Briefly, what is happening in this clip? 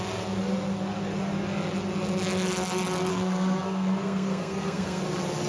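Several front-wheel-drive dirt-track race cars racing, their engines making a steady drone of overlapping tones.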